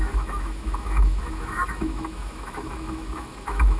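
Wind buffeting the microphone of a camera mounted high on a mast, in uneven gusts that peak about a second in and again near the end, with faint light rustling underneath.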